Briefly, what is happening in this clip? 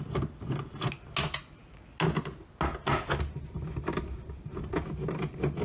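Hand screwdriver backing screws out of the plastic top cover of a Milwaukee M18 compact hand vacuum, with irregular clicks and taps and some scratching and rubbing as the tool, the screws and the plastic housing are handled.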